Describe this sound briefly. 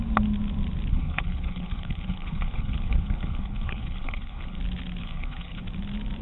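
Wind buffeting a GoPro camera in its housing on a flying kite: a steady low rumble with a faint wavering hum and a few light ticks.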